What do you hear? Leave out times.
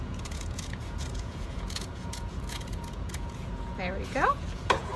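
Scissors cutting paper, a long run of short, irregular snips as a circle is cut out.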